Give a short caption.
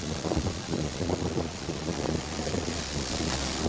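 Wind buffeting the microphone over the rush of sea waves, in gusts.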